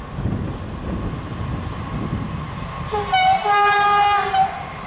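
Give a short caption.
A freight train of MA100 hopper wagons hauled by a Vossloh G1206 diesel locomotive passes.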